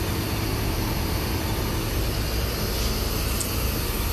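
Parked diesel tour coaches idling close by: a steady low engine rumble with a wash of mechanical noise over it.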